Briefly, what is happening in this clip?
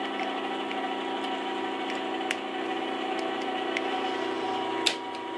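Geared-head metal lathe running with no cut, a steady hum of several even tones, with a few sharp metallic clicks of tooling being handled.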